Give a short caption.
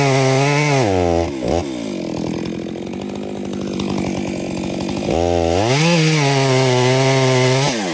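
Stihl chainsaw cutting into a large tree trunk, most likely the back cut behind the face notch. It idles between five bursts of full throttle, and its pitch sags and recovers under load within each burst.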